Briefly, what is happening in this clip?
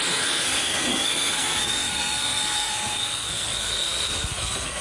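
Traxxas TRX-4 Sport RC crawler's brushed electric motor and geared drivetrain whining as it drives its stock tracks through snow. The pitch rises and falls with the throttle, and the whine stops briefly several times as the throttle is let off.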